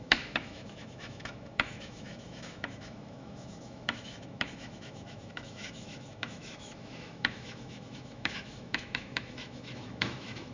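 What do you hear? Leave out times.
Chalk writing on a blackboard: a run of sharp, irregular taps and short scratches as letters are written.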